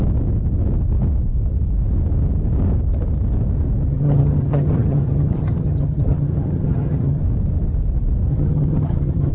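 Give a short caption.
Wind buffeting the camera's microphone: a loud, steady low rumble with no letup.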